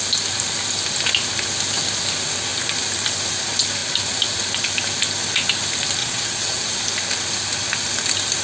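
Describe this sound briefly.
Batter-dipped lavash pastries shallow-frying in hot vegetable oil in a skillet: a steady sizzle with scattered sharp pops and crackles.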